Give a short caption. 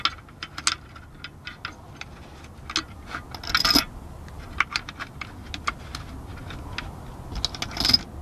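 Brass .303 British cartridges clinking against one another and clicking into place in a Lewis gun's pan drum magazine as it is hand-loaded round by round.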